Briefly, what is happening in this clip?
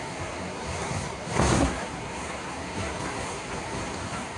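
Steady rush of a shallow river running over rocks.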